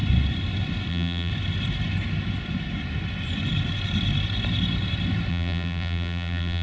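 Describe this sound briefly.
Siemens Desiro VT642 diesel railcar's underfloor diesel engines running steadily with a hum and a thin whine above it, growing fainter as the unit moves away.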